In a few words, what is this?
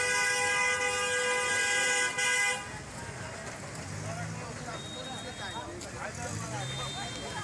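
vehicle horn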